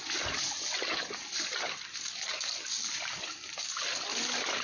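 Footsteps in rubber boots crunching and rustling through dry grass and fallen leaves, a quick irregular series of crackles.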